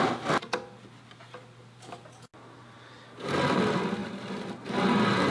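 Heavy aluminum-plate CNC bed rolling by hand on linear bearing blocks along supported round rails: a steady rolling rumble that stops about half a second in, then starts again about three and a half seconds in and ends with a sharp knock near the end.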